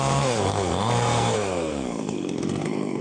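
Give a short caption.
Small two-stroke New Paxton chainsaw cutting through a jengkol tree trunk.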